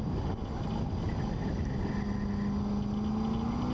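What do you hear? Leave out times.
Open-wheel race car's engine heard onboard during an autocross run, its pitch climbing under acceleration and dropping off again and again as it works through the cone course.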